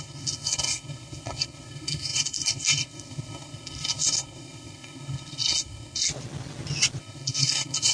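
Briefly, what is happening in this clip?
Large kitchen knife peeling and cutting a fresh apple by hand: faint, irregular crisp scrapes and small clicks as the blade shaves the skin and cuts the flesh. One duller knock comes late on.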